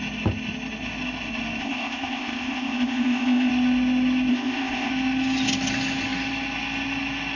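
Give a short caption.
Messerschmitt Bf 109E-3's Daimler-Benz DB 601 V12 engine at takeoff power, its pitch falling and fading as the fighter lifts off and draws away.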